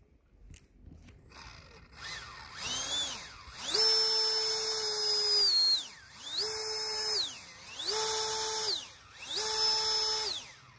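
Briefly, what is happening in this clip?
FMS 70 mm 12-blade electric ducted fan with a 1900KV motor on 6S, whining in about ten short throttle bursts.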